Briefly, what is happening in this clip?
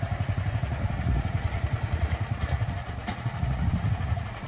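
Mini excavator's small engine running steadily as the tracked machine crawls down a steep slope.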